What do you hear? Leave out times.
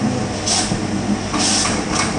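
Large-format vinyl printer running: a steady low hum of motors and fans.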